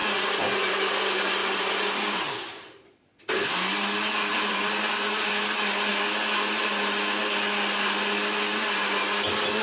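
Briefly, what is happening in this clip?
Countertop blender motor running steadily, blending carrots and ginger with water.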